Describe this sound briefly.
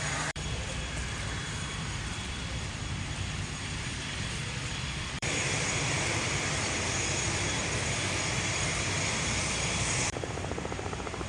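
Steady drone of aircraft noise on an airport apron with a strong low hum. It changes abruptly in tone and loudness several times where short clips are joined.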